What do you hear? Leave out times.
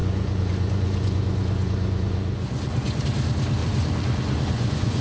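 A fishing boat's engine running steadily with a low hum.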